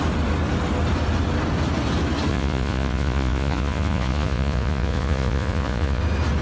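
Steady engine rumble with a hiss over it and a faint steady hum, unchanging throughout.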